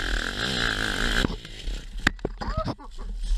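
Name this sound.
dirt bike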